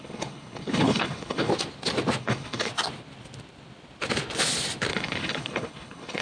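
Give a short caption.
Paper and thin card being handled: sheets shuffled, tapped and slid against each other in a string of short rustles and clicks.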